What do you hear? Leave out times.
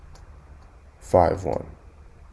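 A few faint, sharp clicks of a computer input device used to write on screen, over low room tone.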